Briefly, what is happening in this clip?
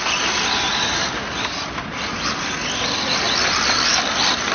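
Radio-controlled model rally cars driving on a dirt track, with people talking in the background.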